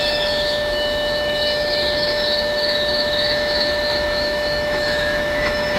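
Night insects chirping in a steady high, pulsing trill, over a constant humming tone.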